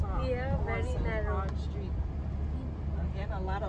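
Steady low engine and road rumble inside a moving car's cabin, with voices talking over it in two stretches, near the start and near the end.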